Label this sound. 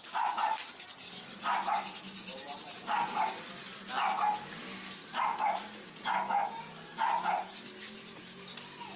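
puppy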